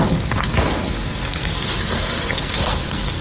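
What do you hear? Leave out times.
Sugar syrup bubbling and crackling faintly in a stainless steel pan as it caramelizes.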